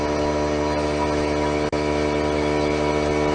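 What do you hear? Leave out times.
Steady electrical mains hum, a stack of even, unchanging tones.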